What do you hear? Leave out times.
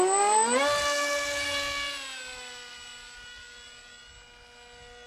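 Electric motor and propeller of a homemade foam RC plane, a whining hum that drops briefly.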